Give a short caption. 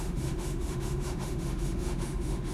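Graphite pencil scratching on sketchbook paper in spells of quick back-and-forth shading strokes, over a steady low hum.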